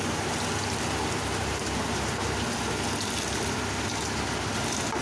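Pot of water at a rolling boil, bubbling steadily, as soaked rice is poured in near the end. Just before the end come a few sharp knocks.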